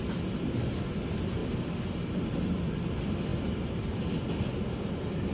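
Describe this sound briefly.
Subway train running over a bridge, heard from inside the car.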